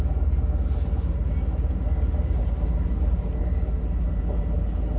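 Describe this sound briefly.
A moving commuter train heard from inside the passenger carriage: a steady low rumble, with faint steady tones over it.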